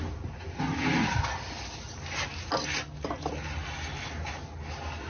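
Hands scraping and rubbing at the base of a toilet, then a sharp knock a little past two and a half seconds in and a couple of light clinks as a spray can and metal tools are handled on the tile floor, over a steady low hum.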